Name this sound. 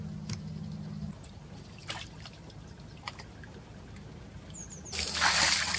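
water splash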